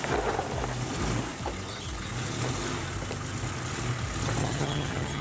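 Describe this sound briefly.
Ford 4x4 SUV's engine running at low revs: a steady low hum under a broad rumbling noise, with a few short crackles.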